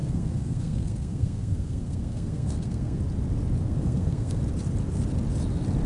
river Oder floodplain, Kienitz / Letschin - wind in dead tree
river Oder floodplain, fresh wind in a dead tree
(Sony PCM D50, DPA4060)